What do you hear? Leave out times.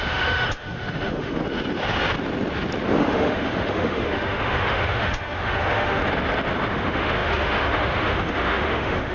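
Boeing 737 jet landing and rolling out, its engines giving a steady rumble.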